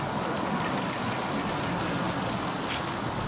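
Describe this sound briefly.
Outdoor city street ambience heard on a walk: a steady wash of noise with scattered light clicks.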